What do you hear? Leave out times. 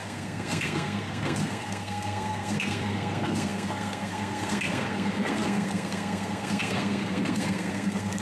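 Snack packing machine with a cup-filler disc running.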